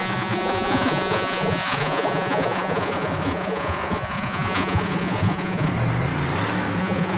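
Monster truck's supercharged big-block V8 running loud, revving up and down as the truck drives.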